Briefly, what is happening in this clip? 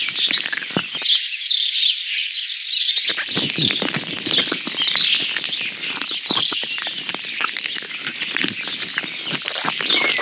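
Small birds chirping and singing, mixed with a dense, continuous crackle of sharp clicks.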